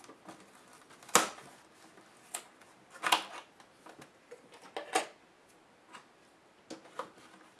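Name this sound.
electric screwdriver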